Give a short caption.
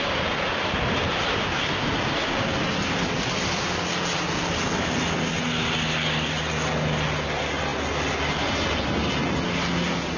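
Firefighting airplane flying past, its propeller engines giving a loud, steady drone over a rushing noise, with a low hum that grows and fades.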